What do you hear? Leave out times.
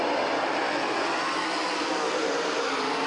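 A field of dirt late model race cars' V8 engines running together as the pack circles the dirt oval before the green flag, engine notes rising and falling as the cars pass.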